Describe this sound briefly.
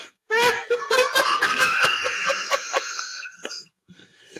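A person laughing hard and wheezing.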